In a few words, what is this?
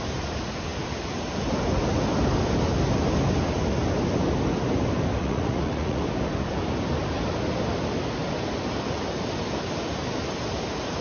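ocean waves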